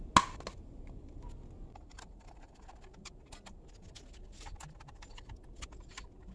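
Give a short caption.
Plastic shell of a knock-off JBL Bluetooth speaker being handled and pressed together by hand: scattered clicks and scrapes.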